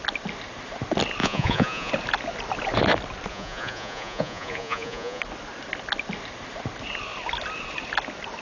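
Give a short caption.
Canoe paddles dipping and pulling through river water, with scattered light knocks and splashes.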